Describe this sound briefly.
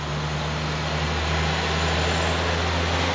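City transit bus driving past.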